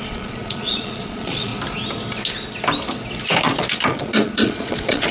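Cruise control actuator and its cable being handled and worked free from the engine bay, giving a cluster of light plastic-and-metal clicks and knocks in the second half.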